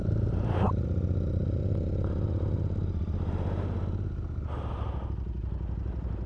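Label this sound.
motorcycle engine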